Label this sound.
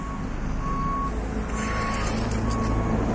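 reversing alarm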